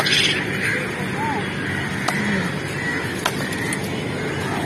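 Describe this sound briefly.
About six sharp, short clicks or snaps at irregular intervals, over faint bird calls.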